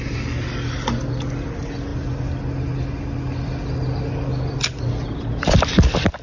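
A steady low hum, then a sharp click a little before five seconds in. About a second later comes a quick run of loud thumps and knocks: handling noise on the phone's microphone as the spinning rod is swung into a cast.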